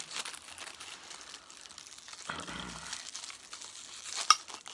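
Plastic bag and foil packaging crinkling as they are handled and opened, with a single sharp click about four and a half seconds in.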